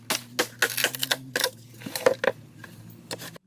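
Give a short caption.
Machete blade chopping into green bamboo.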